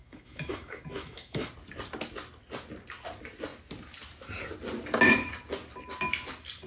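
Table-eating sounds: chopsticks and metal spoons tapping and scraping against ceramic bowls, with slurping and chewing of noodles and soup. About five seconds in, a utensil strikes a bowl with a sharp clink that rings briefly.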